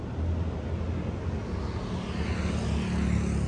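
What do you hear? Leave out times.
City street traffic: engines and tyres of passing cars make a steady rumble.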